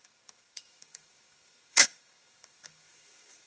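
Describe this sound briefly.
Small scattered clicks and ticks of a screwdriver working the mounting screws of a netbook's LCD panel in its metal frame.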